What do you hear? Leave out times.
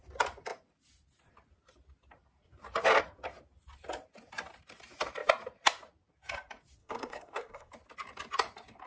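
Plastic toy ambulance handled in a cardboard box: irregular clicks, taps and knocks of hard plastic parts being moved and opened, coming in uneven clusters.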